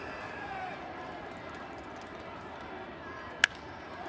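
Ballpark crowd noise, then a single sharp crack of a wooden baseball bat hitting a pitched ball near the end.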